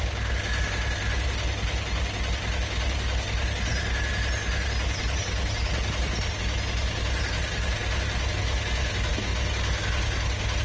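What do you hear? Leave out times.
Narrowboat diesel engine running steadily, a low, even rumble.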